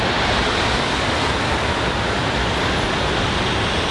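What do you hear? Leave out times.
Steady rumble of a long freight train's wagons rolling over a steel rail viaduct, mixed with city road traffic.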